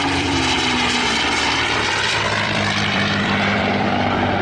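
P-51D Mustang's Packard Merlin V-12 engine running as the aircraft flies past overhead. Its pitch slides down over the first couple of seconds, then holds steady.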